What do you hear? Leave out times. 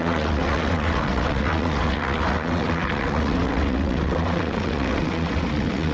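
Leonardo AW169 twin-turbine helicopter lifting off and climbing away: continuous rotor noise with a steady high turbine whine.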